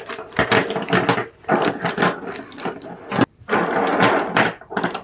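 Foil packaging crinkling as a bundle of plastic marker pens is slid out, with the pens clicking against each other and tapping on a wooden desk as they are laid out: a run of small clicks and rustles.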